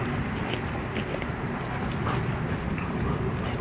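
A German Shepherd nosing and chewing at an object in soft mud: a few faint clicks and scrapes over steady, quiet outdoor background noise.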